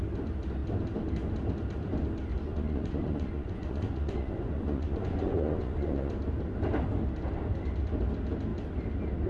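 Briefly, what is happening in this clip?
Keikyu 1000 series electric train heard from inside the car while running.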